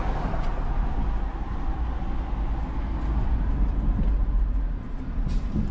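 Steady low rumble of engine and road noise from a car being driven, heard inside the cabin.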